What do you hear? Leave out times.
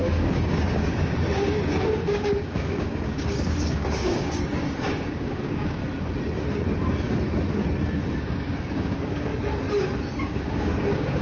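CN freight train's hopper cars rolling past at close range: a steady rumble with the wheels clacking over the rail joints and, now and then, a short squeak.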